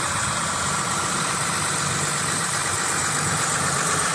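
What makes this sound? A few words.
tractor engine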